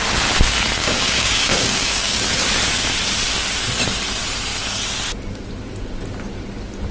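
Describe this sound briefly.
Hot oil sizzling in an aluminium pan, first with spiced vegetables being stirred and later with sliced onions frying.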